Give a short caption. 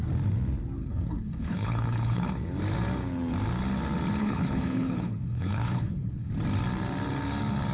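Demolition derby Toyota Camry's engine revving up and down as the car is driven around the arena, heard from inside the stripped cab.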